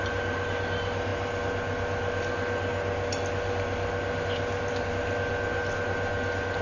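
A steady background hum holding a few fixed tones, with a few faint small ticks.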